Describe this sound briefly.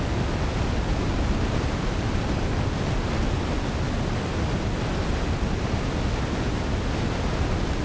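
Steady, even rushing noise with no breaks and no distinct sounds standing out.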